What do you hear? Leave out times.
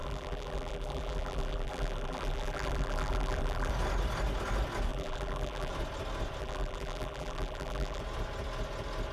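Dennis RS130 fire engine's engine running as the truck drives, heard from inside the cab.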